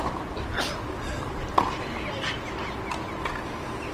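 Background noise of a tennis arena between points, with a few scattered short knocks.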